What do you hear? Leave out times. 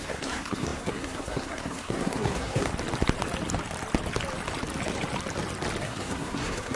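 Running, trickling water with many small scattered clicks.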